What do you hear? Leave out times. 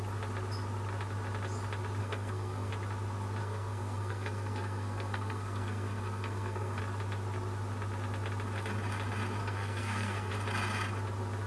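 A steady low electrical hum with many steady overtones. Faint clicks and scratches are scattered through it.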